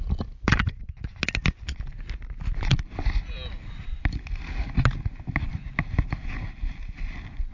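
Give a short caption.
Wind buffeting and rustling on a paratrooper's body-mounted camera during the last of an MC-6 parachute descent.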